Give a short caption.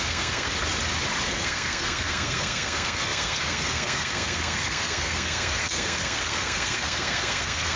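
Steady outdoor background hiss with a low hum, broken by a few short sharp clicks.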